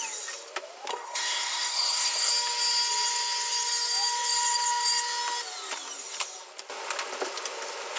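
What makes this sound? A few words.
table saw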